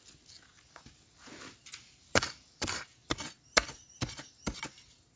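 A metal digging blade chopping into dry, hard earth beside wild yam tubers: faint scraping of soil, then a run of six sharp chops about half a second apart from about one and a half seconds in.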